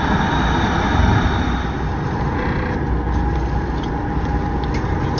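A boat's engine running steadily, with a few light clicks in the second half.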